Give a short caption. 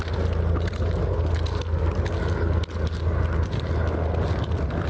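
Wind buffeting the phone's microphone: a loud, steady deep rumble with frequent crackles.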